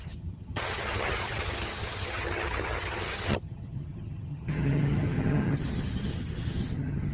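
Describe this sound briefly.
Automotive paint spray gun hissing as it sprays clear coat onto the underside of a car bonnet.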